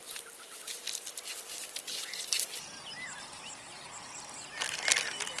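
Hands mixing sticky palm-fruit pulp and rice flour into dough in a steel bowl, a quick run of wet clicks and smacks. About two and a half seconds in this gives way to faint rural outdoor ambience with scattered small bird chirps.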